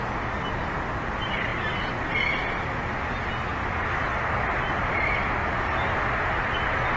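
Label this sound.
bird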